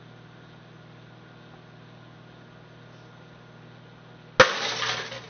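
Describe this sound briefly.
A microwave oven running with a steady hum.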